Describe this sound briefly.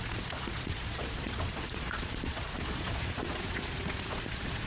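Steady rain falling, with many sharp drop ticks over an even hiss.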